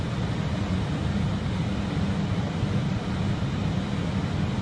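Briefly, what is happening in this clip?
Steady drone of an airplane in flight heard from inside the aircraft: engine and airflow noise, heavy in the low end.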